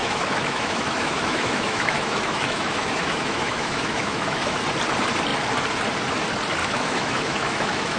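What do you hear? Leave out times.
Waterfall running, a steady rush of falling water that holds an even level throughout.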